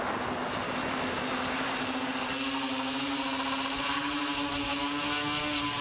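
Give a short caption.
A TBS Discovery quadcopter's electric motors and propellers whine steadily, heard from a camera on the drone itself, with wind rushing over the microphone.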